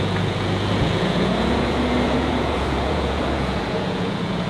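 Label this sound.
car engine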